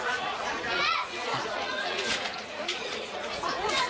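Spectators chatting, several voices overlapping with no pause.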